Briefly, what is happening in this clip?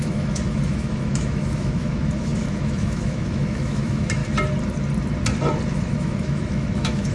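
Rotini in a cream sauce simmering in a skillet while being stirred with a plastic pasta server, with a few light clicks of the server against the pan, over a steady low hum.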